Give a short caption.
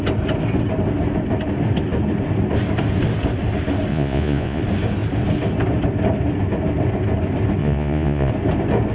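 Small narrow-gauge 0-6-0 well tank steam locomotive running along the track: a steady rumble of wheels on rail with scattered clicks over the rail joints.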